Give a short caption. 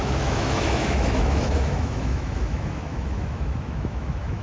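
A white box van driving past over cobblestones.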